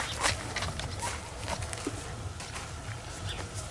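A heavy draft horse walking on bare, dry dirt as she is led on a rope: a few soft, irregular hoof steps.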